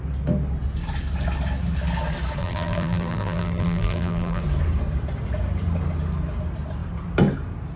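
Water running from a kitchen tap into a pressure-cooker pot as chicken gizzards are rinsed in it, starting up about half a second in. One sharp knock near the end.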